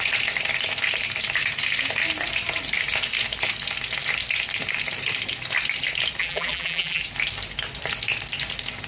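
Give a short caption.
Frozen spring rolls deep-frying in hot oil in a wok.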